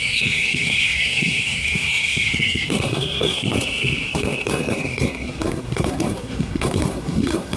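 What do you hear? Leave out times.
Aerial fireworks.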